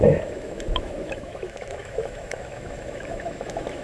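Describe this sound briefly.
Muffled underwater water sound picked up by a submerged camera while snorkeling: a steady low wash of moving water.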